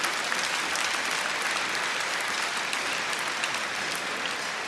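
Large arena crowd applauding steadily.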